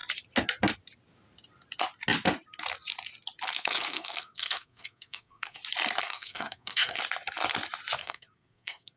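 A foil trading-card pack wrapper being torn open and crinkled by hand, in several crackling bursts, the two longest in the middle and near the end.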